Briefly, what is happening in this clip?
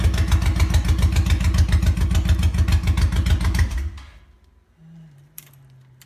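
Honda Shadow V-twin motorcycle engine running steadily with an even beat of exhaust pulses.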